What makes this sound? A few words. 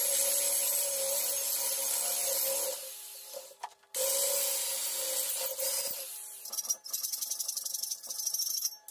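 drill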